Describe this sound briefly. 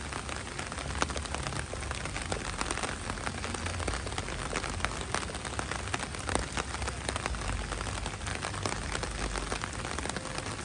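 Heavy rain falling steadily, with many individual drops striking close by in sharp ticks over a low rumble.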